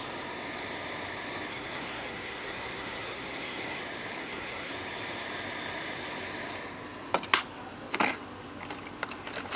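Hot-air rework station blowing a steady hiss onto a phone motherboard to desolder the power IC, cutting off about six and a half seconds in. A few sharp clicks and taps follow.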